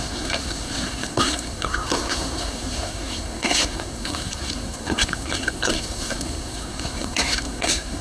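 Wooden spatula stirring soup in a metal wok, knocking against the pan in about ten sharp, irregular taps over a steady low background.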